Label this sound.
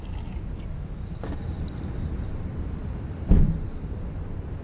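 liquid pouring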